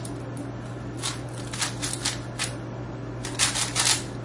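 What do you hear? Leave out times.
A plastic 5x5 speedcube's layers being turned fast by hand: rapid flurries of clicks and clacks, broken by short pauses, over a faint steady hum.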